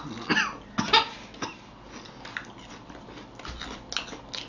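A person coughing in a few short bursts over the first two seconds, then faint crunching of fried finger chips being chewed.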